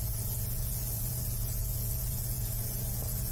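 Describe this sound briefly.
Steady hiss and low electrical hum from an open microphone's recording chain.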